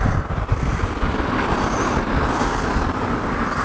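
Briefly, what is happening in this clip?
Road traffic passing on a street.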